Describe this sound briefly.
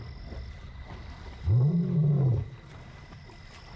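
Male lion roaring.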